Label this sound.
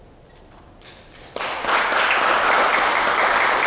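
applause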